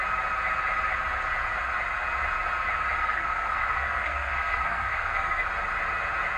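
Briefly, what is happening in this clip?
Steady hiss with a faint high-pitched hum that does not change.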